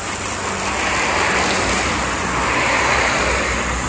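Pressure washer spraying rinse water over a car: a steady hiss that swells about a second in, over a low hum.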